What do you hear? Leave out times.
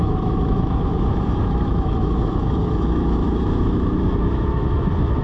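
Rental go-kart running at speed around a track: a loud, steady mix of motor and road noise, with a whine that glides up and down as the kart speeds up and slows.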